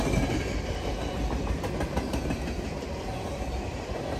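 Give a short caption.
Boxcars of a CN freight train rolling past close by: a steady, loud rumble of steel wheels on rail, with a few clicks of wheels over the rail joints.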